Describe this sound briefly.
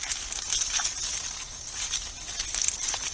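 Bicycle tyres rolling over dry fallen leaves and gravel: a steady crackling crunch made of many small clicks.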